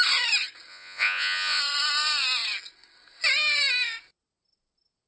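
Otter calling: three high-pitched squeals, the middle one held for about a second and a half.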